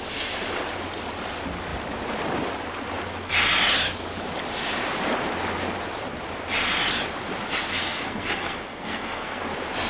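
Killer whales surfacing and exhaling: four short, sharp hissing blows, the first about three and a half seconds in and the loudest, over a steady wash of water and wind.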